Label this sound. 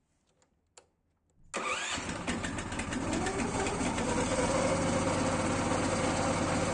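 petrol engine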